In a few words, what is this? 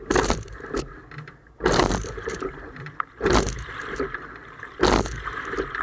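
rowing boat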